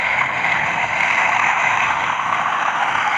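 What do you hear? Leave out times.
OO-gauge model trains running on the layout track: a steady rattle and clatter of wheels over the rails, with a motor whir.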